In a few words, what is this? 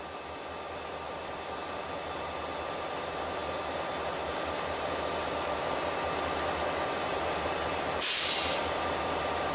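diesel locomotive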